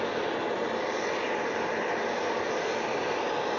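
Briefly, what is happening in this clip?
Acetylene torch with a number 4 tip burning steadily, its flame giving a constant rushing hiss as it melts scrap sterling silver and casting grains in a crucible.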